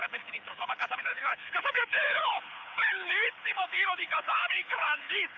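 Rapid Italian football commentary by the commentator, talking almost without pause over steady stadium crowd noise.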